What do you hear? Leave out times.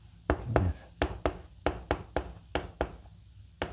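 White chalk tapping and scraping on a blackboard as characters are written.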